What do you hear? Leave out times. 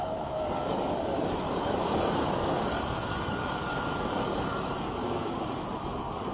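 Wind noise from the airflow of a tandem paraglider in flight, buffeting a handheld camera's microphone in a steady, low-heavy rush.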